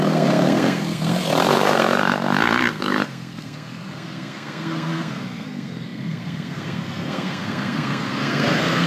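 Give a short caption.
Enduro dirt bike engines revving as riders pass close by, the engine note rising and falling with throttle and swelling several times as bikes go past.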